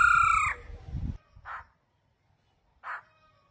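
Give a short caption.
Black-throated laughingthrush whistling in two loud phrases of clear, slightly falling notes.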